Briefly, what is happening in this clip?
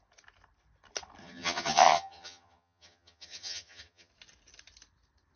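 Sticky tape peeled off a plastic toy hutch's roof.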